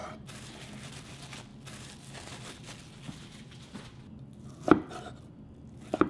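Kitchen knife slicing raw beef fillet on a wooden cutting board: a soft, even scraping of the blade through the meat, then near the end two sharp knocks of the knife on the board a little over a second apart.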